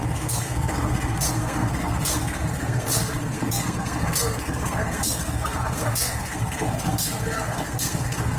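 Diesel locomotive engine idling steadily, with short hissing bursts high in pitch about once a second.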